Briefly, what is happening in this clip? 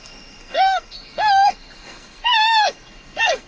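Giant panda calls.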